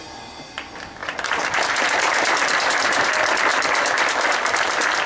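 Audience applause that breaks out about a second in and swells to a steady, dense clapping, following the fading tail of a marching band's held brass chord.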